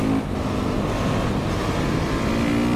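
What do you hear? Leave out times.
KTM 690 SMC R's single-cylinder engine heard from on board while ridden hard, its revs climbing in repeated pulls and falling back between them, with a few brief sharp breaks in the note.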